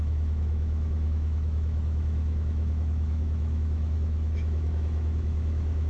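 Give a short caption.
Cessna 152's four-cylinder air-cooled Lycoming O-235 engine and propeller running steadily at low power, heard from inside the cockpit as a loud, even low drone.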